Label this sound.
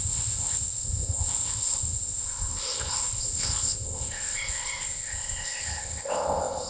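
rooster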